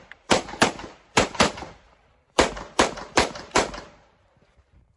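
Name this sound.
pistol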